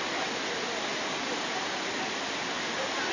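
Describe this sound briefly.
Steady rushing roar of the glacier-fed Trümmelbach waterfall, an even wash of water noise with no breaks. Faint voices can be heard under it.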